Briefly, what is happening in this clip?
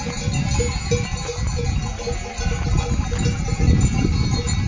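A flock of sheep, the bells hung on the animals clinking steadily.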